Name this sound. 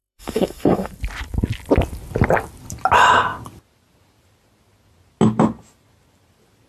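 drinking glass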